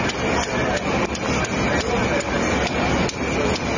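A rapid series of sharp thumps, about three a second, over a steady noisy background.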